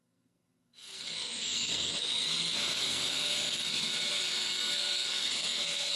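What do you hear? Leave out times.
Electric drill spinning a 1-1/2-inch Socket Saver reaming bit, cutting old plastic drain pipe out of a fitting.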